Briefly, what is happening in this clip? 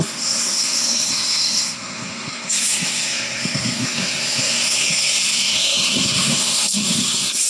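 A loud hissing noise that swells and drops away sharply several times, over a faint, wavering engine-like hum, with a few short knocks.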